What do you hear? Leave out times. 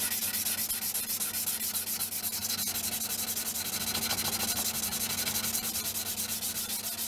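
A hand plane takes quick strokes along a wooden board.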